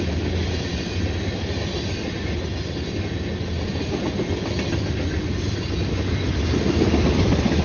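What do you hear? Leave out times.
A BNSF manifest freight train's autorack cars rolling past at speed, a continuous loud rumble and rattle of steel wheels on rail.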